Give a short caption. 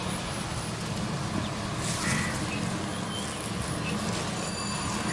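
Outdoor background noise.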